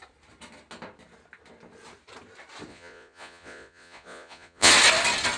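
A run of small knocks, scuffs and rustles, then about five seconds in a sudden loud crash that lasts about a second.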